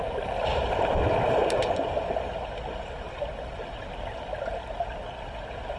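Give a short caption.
Swimming pool water heard from underwater.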